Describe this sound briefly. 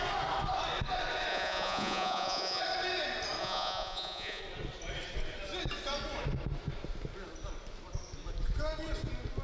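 Futsal ball being kicked and bouncing on the wooden floor of a large, echoing sports hall, as repeated sharp knocks, with voices calling around the court.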